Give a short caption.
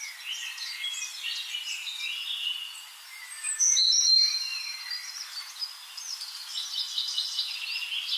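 Small birds singing and calling: varied high chirps, whistles and trills coming and going.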